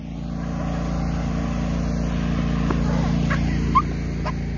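An engine running steadily with a low, even hum that swells over the first second and then holds. A short high squeak about four seconds in.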